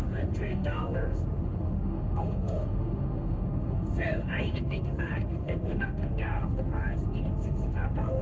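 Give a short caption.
A woman talking over the steady road and engine noise of a moving car, heard from inside the cabin.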